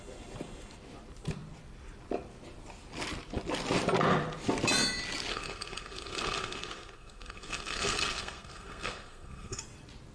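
Plastic wrapping crinkling and rustling as stainless steel puttu-pot parts are handled out of a cardboard box. There is a sharp knock about three and a half seconds in, then a brief metallic clink.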